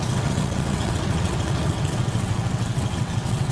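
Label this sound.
motorcycle engine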